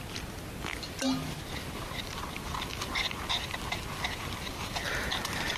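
Gram-flour (besan) batter being mixed by hand in a glass bowl: soft wet squishing with many small scattered clicks. About a second in, a single sharp clink with a brief ring, the loudest sound.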